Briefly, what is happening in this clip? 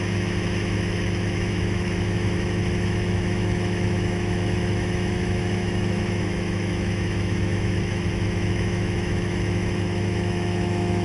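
Ultralight trike's engine and pusher propeller running steadily in flight.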